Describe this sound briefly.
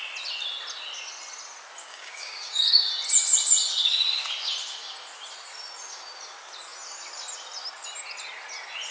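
Songbirds chirping and singing in short bursts of high calls.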